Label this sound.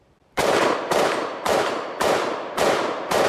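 rifle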